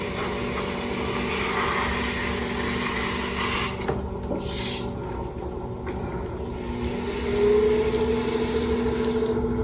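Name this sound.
pottery wheel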